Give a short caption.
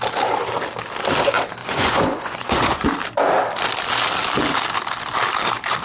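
Clear plastic food bag crinkling as it is handled.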